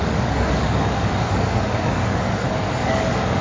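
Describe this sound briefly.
Commercial airliner's jet engines, a steady low rumble.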